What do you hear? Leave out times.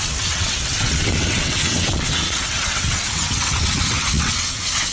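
Steam-wash gun hissing steadily as it jets steam onto a car's bodywork, with a few brief low rumbles.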